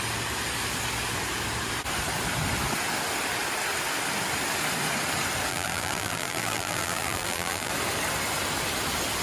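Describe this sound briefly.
Water spouts jetting from the walls and splashing steadily into a pool, a continuous rushing noise.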